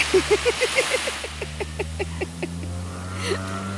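A small child giggling in a quick run of short, pitched bursts that die away after a couple of seconds, over a steady low hum.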